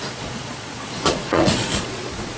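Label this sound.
cutlery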